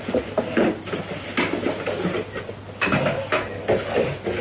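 Cardboard packaging being handled: a few sharp taps and knocks about one and one and a half seconds in, then cardboard scraping and rustling as a flap and insert are pulled out of a box.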